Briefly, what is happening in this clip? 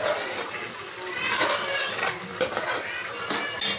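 Mashed toor dal poured from a pressure cooker into an aluminium pan of simmering tomatoes, a spoon scraping and knocking on the metal.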